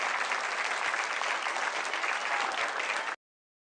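Audience applauding, many hands clapping at a steady level, cutting off suddenly a little over three seconds in.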